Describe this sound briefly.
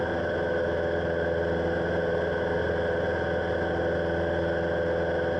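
Cessna 172's piston engine and propeller running steadily in flight, heard from inside the cockpit as an even, unbroken drone.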